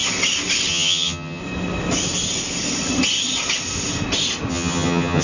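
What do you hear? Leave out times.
Deutsche Bahn ICE 4 high-speed electric train: a steady electrical whine with several held tones over a low hum, growing louder.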